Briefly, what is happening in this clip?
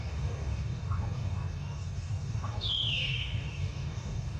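High-pitched calls falling in pitch.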